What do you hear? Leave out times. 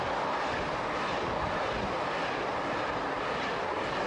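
Class 88 locomotive hauling an intermodal container freight train past at speed. It grows loud as it approaches, eases briefly.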